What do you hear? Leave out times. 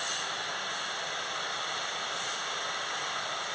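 Freight train wagons carrying tank containers and intermodal containers rolling past with a steady rumble of wheels on rail.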